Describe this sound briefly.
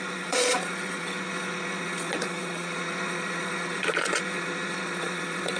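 Steady electrical hum of a gasless MIG welding setup, broken by a handful of short tack welds joining steel Allen keys and bolts into a wing frame.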